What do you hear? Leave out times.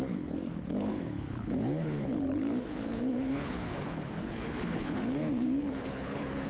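Motocross dirt bike engine revving hard and backing off over and over as the bike is ridden around a dirt track.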